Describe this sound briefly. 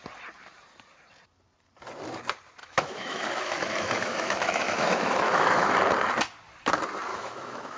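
Skateboard wheels rolling over rough concrete, swelling and fading, with several sharp clacks of the board hitting the ground. The sound breaks off abruptly a few times where the clips change.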